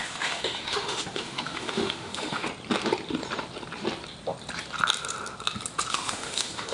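Close-miked eating sounds of a man biting into and chewing chicken wings, a dense run of irregular mouth clicks and smacks.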